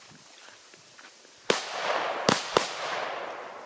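Three Hestia 'Super Petardy' firecrackers going off with sharp bangs, the first about one and a half seconds in and two more in quick succession about a second later, each trailed by a rolling echo.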